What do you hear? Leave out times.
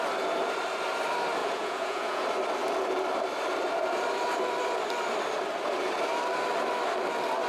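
Road noise inside a Ford car cabin while it drives at speed: a steady rush of engine, tyre and wind noise with a faint wavering whine.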